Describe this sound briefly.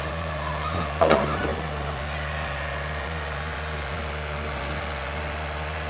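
Takeuchi TL130 compact track loader's diesel engine running steadily as the machine moves.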